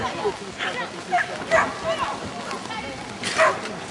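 A dog barking repeatedly in short, sharp barks as it runs an agility course, with a louder burst near the end.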